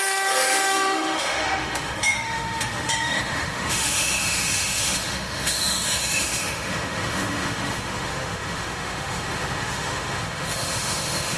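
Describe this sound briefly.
Norfolk Southern freight train passing.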